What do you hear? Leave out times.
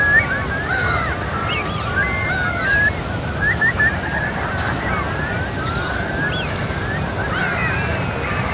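A flock of wading birds chattering faintly: many short, rising and falling chirping calls overlapping one another without a break.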